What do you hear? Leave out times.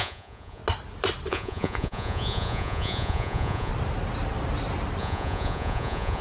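Small hatchet chopping kindling on a log.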